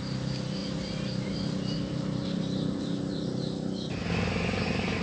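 Garden ambience: a steady low engine-like hum under insects chirping in short, evenly repeated high notes.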